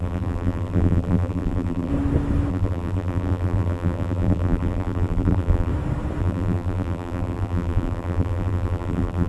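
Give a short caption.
Car driving along a paved road, heard from a roof-mounted camera: steady wind rush and tyre and road noise, with a steady low hum through much of it.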